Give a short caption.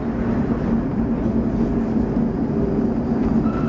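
A Lisbon tram on route 28 running along its rails, heard from on board: a steady motor hum over the rattle of the car and its wheels on the track, with a few short clicks.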